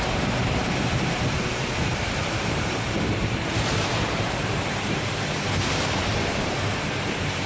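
Ocean surf rolling onto a sandy beach, a steady loud rush that swells a few times as waves break.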